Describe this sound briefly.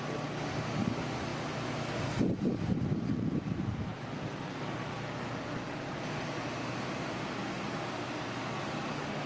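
Wind buffeting a handheld camera's microphone outdoors, gusting unevenly for the first two-thirds and steadier after a cut.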